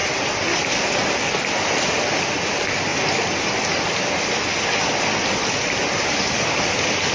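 Heavy rain falling on standing water in a paved lane and on leafy plants: a steady, even hiss with faint scattered drop ticks.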